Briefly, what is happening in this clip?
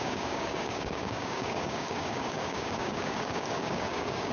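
Steady heavy rain falling outdoors, a dense even hiss with scattered sharper drop hits.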